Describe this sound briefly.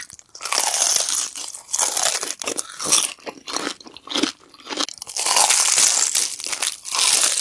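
Close-miked crunching bites and chewing of crispy deep-fried beef large intestine (daechang), the crisp casing cracking in quick irregular crunches throughout.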